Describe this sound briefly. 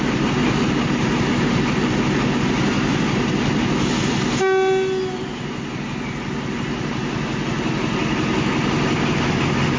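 KTMB Class 24 Toshiba-built diesel-electric locomotive's engine running steadily.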